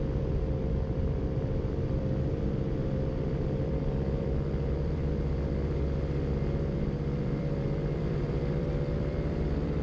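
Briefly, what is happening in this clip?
Paramotor engine and propeller running steadily in flight.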